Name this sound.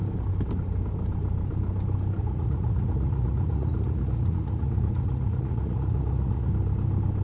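aircraft engine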